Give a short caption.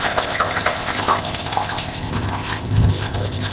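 Water poured from a glass carafe into a small clear tank, splashing and trickling as the tank fills.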